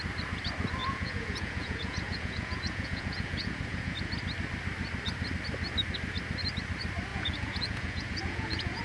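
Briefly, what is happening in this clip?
Young chicks peeping: many short, high cheeps over a steady low hum.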